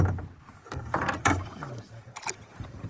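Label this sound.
canoe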